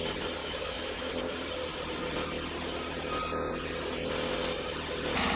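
Norwood LumberPro HD36 portable bandsaw mill running, its engine humming steadily under a hiss as the band blade is pushed into a log. Near the end the sound switches to a louder, steadier engine hum with an even pulse.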